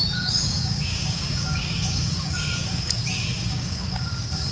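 Forest insects calling: a high, continuous buzzing drone with a second call of short hissing pulses repeating about every three quarters of a second, over a steady low rumble.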